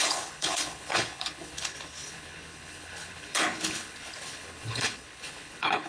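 Handling of a metal springform pan: a series of short, sharp clicks and knocks as the pan's ring is unclipped and lifted off a baked pie and set down on the stove grate, then a plate put down on the counter near the end.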